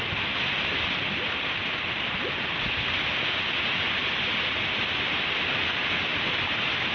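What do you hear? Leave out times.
Heavy tropical rain pouring down on lawn and trees as a dense, steady hiss.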